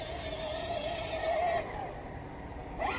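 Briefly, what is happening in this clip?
Electric motor and geared drivetrain of a radio-controlled crawler truck whining as it climbs over dirt and rocks, in three throttle bursts.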